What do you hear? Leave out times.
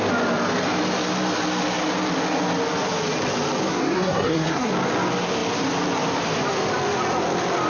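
Engines of several dirt-track race cars running at speed, loud and continuous, their pitch rising and falling as the cars pass.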